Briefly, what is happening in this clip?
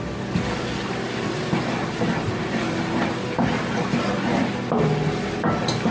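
Wooden spoon stirring and tapping against a metal pot as rice and onion fry, with a low steady sizzle underneath.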